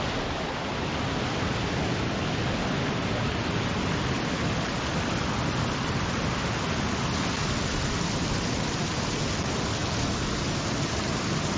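Water spilling over a low concrete river weir, heard as a loud, steady rush of falling, splashing water right at the microphone.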